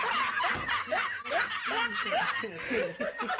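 Laughter: voices snickering and chuckling in short repeated bursts.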